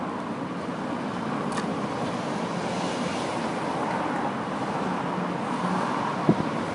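Steady street noise with wind on the microphone and the distant running of a Gotha-type tram as it moves away down the track. A single sharp knock comes about six and a half seconds in.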